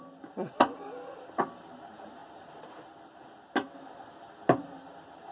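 Tarot cards being handled in the hands: a handful of sharp, short clicks of card on card, unevenly spaced about a second apart, over faint room tone.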